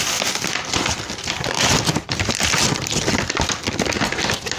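Toy packaging being torn and pulled open: an irregular run of crinkling, crackling and rustling.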